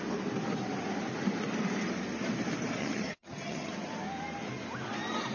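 Fairground din at a night market: a steady mix of crowd noise and ride machinery. It drops out suddenly for an instant about three seconds in. When it returns, shrill rising and falling shouts of people come through near the end.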